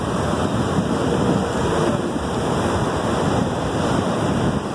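Ocean surf breaking and washing up on a sandy beach, a steady rush of noise, with wind on the microphone.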